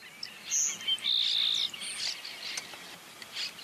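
Grassland sparrow (cachilo ceja amarilla) singing: a short, very high note, then a steady high note held for about half a second, a little over half a second in. Other thin high chirps and insect calls sound throughout.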